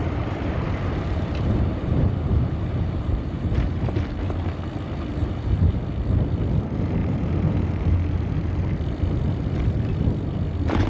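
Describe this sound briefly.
Steady rumbling noise of riding a bicycle on a trail, with tyres rolling and air rushing past. A few sharp clicks or rattles come through.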